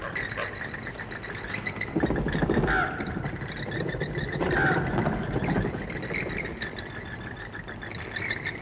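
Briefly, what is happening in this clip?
Bats squeaking in a belfry, short high chirps coming irregularly over a low rumble, with scattered soft knocks and flutters.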